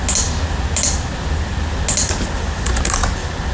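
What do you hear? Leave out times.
Scattered clicks of a computer mouse and keyboard, a dozen or so spread irregularly through the stretch, over a steady low hum.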